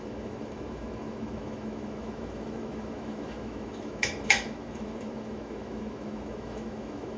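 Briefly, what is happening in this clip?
Hampton Bay Sinclair ceiling fan running on high with a steady hum.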